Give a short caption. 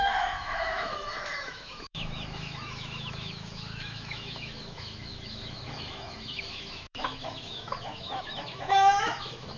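Chickens clucking and calling on and off.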